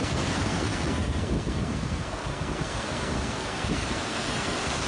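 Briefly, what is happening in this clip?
Black Sea surf breaking and washing up a sandy beach.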